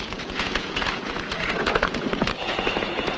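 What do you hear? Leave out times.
Dense crackling made of many small rapid clicks over a hiss.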